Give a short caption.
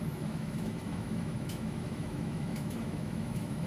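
Electrolux tumble dryer running mid-cycle.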